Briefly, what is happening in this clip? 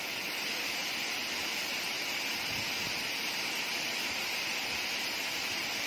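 Water pouring steadily down a stepped stone weir, a small waterfall's constant rushing.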